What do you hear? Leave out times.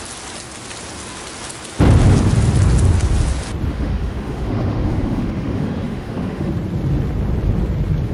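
Heavy rain pouring steadily, with thunder.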